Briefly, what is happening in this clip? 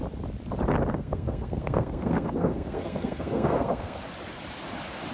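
Ocean surf: small waves breaking and foamy water washing up the beach close to the microphone.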